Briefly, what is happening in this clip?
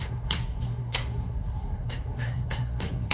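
A deck of tarot cards being shuffled by hand: a run of quiet, irregular flicks and slaps as the cards slide over one another.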